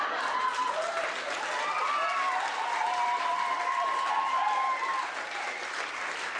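Audience applauding, with voices calling out over the clapping in the middle.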